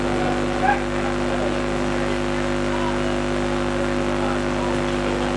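A steady hum of several held tones, unchanging throughout, with faint distant shouts of voices about a second in.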